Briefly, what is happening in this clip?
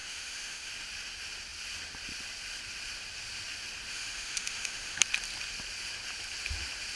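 Water rushing and churning past a moving boat's hull.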